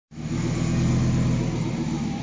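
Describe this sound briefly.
Coachmen Class C motorhome's engine running with its catalytic converter missing, giving a steady, low, raw exhaust note.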